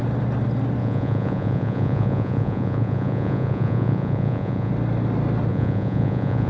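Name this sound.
snowmobile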